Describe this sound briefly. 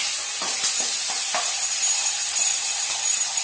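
Hot oil sizzling in a kadai, frying a tempering of mustard seeds, dals, green chillies and freshly added ginger-garlic paste, with a wooden spatula stirring and scraping the pan.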